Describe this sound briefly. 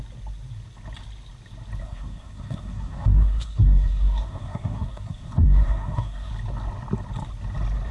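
Kayak being paddled along calm water: paddle strokes and water movement against the hull.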